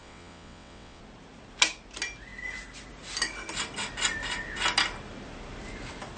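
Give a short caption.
Hand tools working a bicycle's threaded steel headset: a hook spanner and water-pump pliers click and scrape on the locknut and cup as they are turned loose on the threads. A few single clicks.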